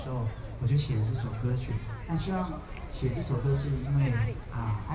Arts Park - Taipei EXPO Park - Walking through the park
Walking through the park, Environmental sounds, Traffic Sound, Aircraft flying through, Tourist, Clammy cloudy, Binaural recordings, Zoom H4n+ Soundman OKM II
Zhongshan District, Taipei City, Taiwan, 10 February 2014